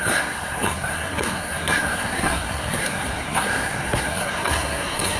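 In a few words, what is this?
footsteps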